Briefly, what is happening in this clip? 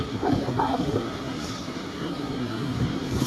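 Caterpillar 336 hydraulic excavator's diesel engine running under load as it digs and swings. Irregular clanks and thuds come as dirt and rock drop into a steel dump-truck bed.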